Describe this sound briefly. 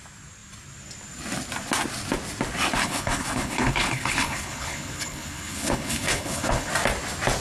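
Knife cutting through the crisp, seed-topped crust of a freshly baked round loaf on a metal tray.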